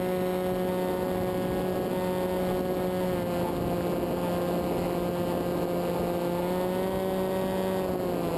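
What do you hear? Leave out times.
FPV flying wing's motor and propeller running steadily in flight, heard from a camera on the airframe over a haze of wind noise.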